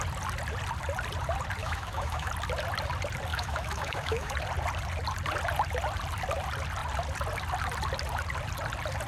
Soundscapes > Nature
r19 babbling brook
Field Recording. Babbling brook. North Georgia woods on rural/suburban property. Recorded on iPhone 11, version 16.2 using Voice Memos application. No additional microphones or buffers or anything used in recording. No edits or modifications. Pure nature.